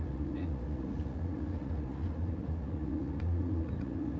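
Class 170 Turbostar diesel multiple unit heard from inside the carriage: its underfloor diesel engine and running gear give a steady hum over a low rumble as the train moves off along the station platform, with a few faint clicks.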